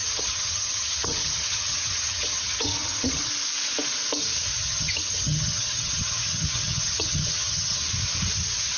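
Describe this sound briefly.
Chicken stir fry sizzling hard in a hot round-bottom wok while a spatula stirs and scrapes it, with scattered clicks against the pan.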